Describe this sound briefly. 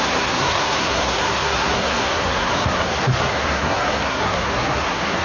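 Steady rush of a mountain creek and waterfall.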